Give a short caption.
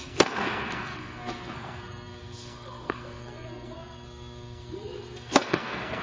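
Tennis ball cracking off a racket and bouncing on a hard court, echoing in a large indoor hall.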